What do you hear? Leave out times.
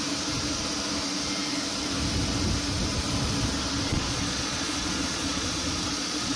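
Band sawmill cutting lengthwise through an old teak log: a steady high hiss of the band blade in the wood over the even hum of the saw.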